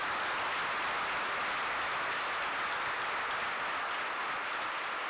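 A congregation applauding, many people clapping steadily and loudly.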